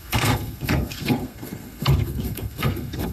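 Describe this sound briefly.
Screwdriver undoing the Torx screws on a Grundfos boiler circulating pump: irregular small clicks and metallic knocks of the driver and screws.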